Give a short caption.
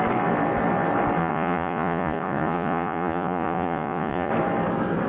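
Steady drone of a paramotor trike's engine in flight, heard muffled and thin through a Bluetooth headset microphone, with a few steady tones running through it.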